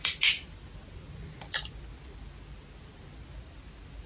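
Screw cap of a small plastic water bottle being twisted open: two sharp clicks in quick succession at the start, then one more click a little under two seconds in, with quiet between.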